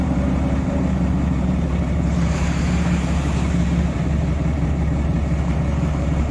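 Truck engine idling steadily, a low even hum.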